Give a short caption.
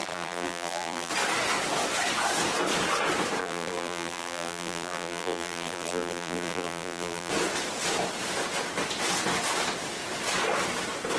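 Fabric rustling with scattered small clicks and knocks as the padded seat of a Cybex Mios stroller is handled and adjusted, in irregular bursts.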